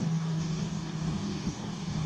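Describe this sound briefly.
Airbus A320's jet engines at taxi idle as the airliner rolls past: a steady hum over a hiss.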